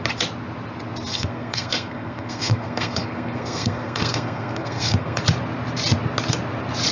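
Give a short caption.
Pokémon trading cards being flipped through one at a time.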